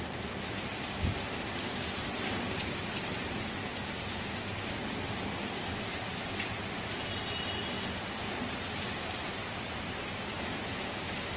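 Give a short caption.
Heavy rain falling steadily through tree foliage.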